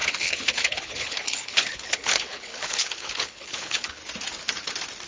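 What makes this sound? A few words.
footsteps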